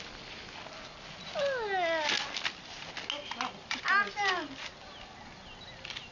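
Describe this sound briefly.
Short, high-pitched wordless vocal calls.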